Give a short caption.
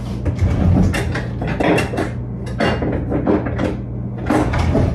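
Kitchen handling noises.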